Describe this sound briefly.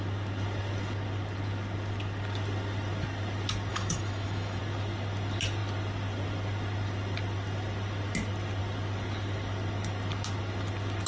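Metal fork clinking against a glass mixing bowl while soaking bread slices in beaten egg: a handful of sharp, irregular clinks.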